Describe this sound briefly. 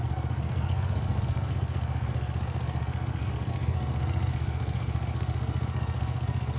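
Gas-engined stand-on leaf blower running at full throttle, its engine drone steady under a fan whine that climbs in pitch in steps as it moves along blowing leaves.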